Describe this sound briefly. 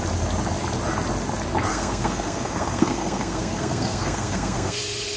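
Thick elephant-foot-yam kulambu simmering in a pan, bubbling and popping.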